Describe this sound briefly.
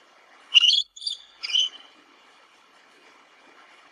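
Rainbow lorikeet calling in short, high-pitched calls.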